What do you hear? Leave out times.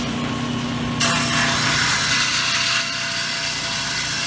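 Sawmill circular saw bench running steadily, with several loud passes of the blade ripping lengthwise through teak planks.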